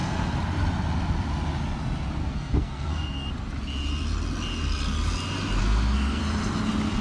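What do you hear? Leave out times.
Caterpillar 120K motor grader's diesel engine running under load, its pitch rising and falling as the machine works.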